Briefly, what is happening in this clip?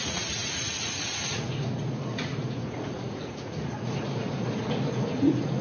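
Aluminium pressure cooker venting steam through its weight valve on the stove.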